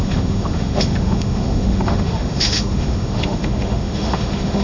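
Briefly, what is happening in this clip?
Water moving around a small boat's hull.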